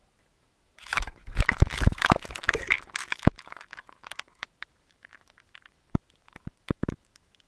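GoPro's waterproof housing knocking and scraping against the ice at the edge of a fishing hole. A dense run of crunching clicks starts about half a second in, then thins to scattered ticks and knocks over the next few seconds.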